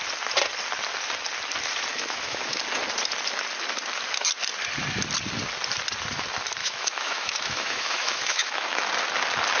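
Wood cooking fire crackling: a dense hiss with many scattered sharp pops, and a low rumble about four and a half seconds in.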